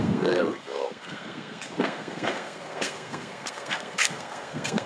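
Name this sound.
street ambience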